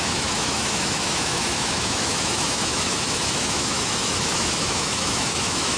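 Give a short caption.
Wide waterfall pouring down a stepped rock face into a pool: a steady, even rush of falling water.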